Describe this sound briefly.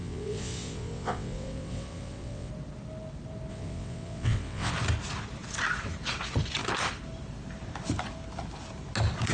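Desk handling sounds: a spiral notebook and pens set down on a desk top with sharp knocks and clicks, some short sliding and rustling, and a notebook being opened.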